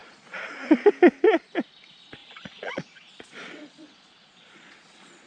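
A man's voice close to the microphone, not words: a quick run of about five short, loud vocal sounds about half a second in, then one more about two and a half seconds in.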